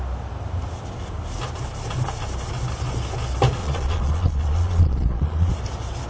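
A cloth rubbing by hand over a Ford Escort's plastic headlight lens, polishing it, with a scratchy rubbing sound and a sharper scrape about three and a half seconds in. A steady low rumble runs underneath.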